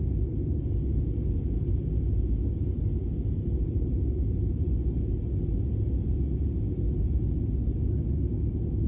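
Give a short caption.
Steady low rumble of engine and airflow heard inside a jet airliner's cabin in flight.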